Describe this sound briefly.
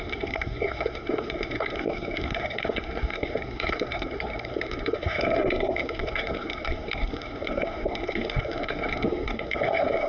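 Underwater sound picked up by a submerged GoPro.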